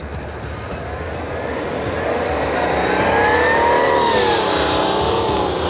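Toyota Land Cruiser 300's engine revving up steadily over about three seconds and then easing off, as the SUV tries to drive forward while stuck in snow.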